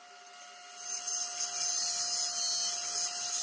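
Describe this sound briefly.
Table saw cutting a pine board: the blade's hiss rises and falls over three passes, with the motor's steady whine carrying through the lulls.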